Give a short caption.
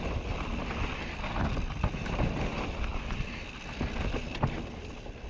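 Mountain bike descending a dirt trail at speed: wind rushing over the microphone over steady tyre and trail noise, with many small knocks from the bike over bumps.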